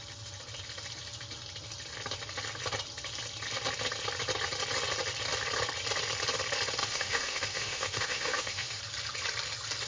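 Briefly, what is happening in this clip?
Water gushing from a PVC outlet pipe through a perforated drain diffuser into a plastic pre-filter bowl lined with filter batting, splashing and churning as the bowl fills.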